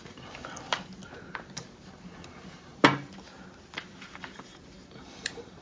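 Small clicks and taps of tiny model-kit parts being handled and pressed onto their pins, with one sharp click a little past halfway.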